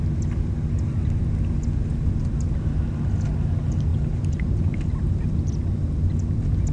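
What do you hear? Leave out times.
Steady low mechanical drone, like a distant engine, running unbroken, with faint, very short high-pitched chirps scattered irregularly over it.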